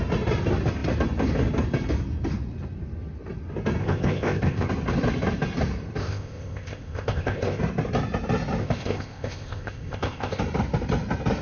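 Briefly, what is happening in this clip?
Freight car wheels rolling across a railroad diamond crossing, each set of wheels pounding over the crossing rails in a loud burst of metallic clatter.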